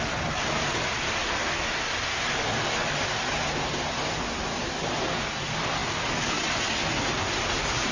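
Pressure-washer jet spraying against a truck's steel side panels and wheels, a steady hiss of spray and splashing, runoff water pattering onto the floor. The spray grows louder and hissier about six and a half seconds in.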